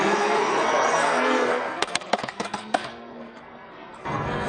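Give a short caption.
BMW engine and exhaust accelerating hard, heard from inside the car.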